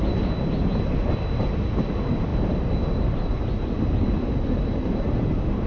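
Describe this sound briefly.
Passenger train running along the track, heard from a coach window: a steady rumble of wheels on the rails.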